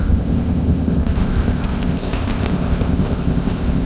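ATV engine running steadily with an even, rapid pulsing and no change in pitch.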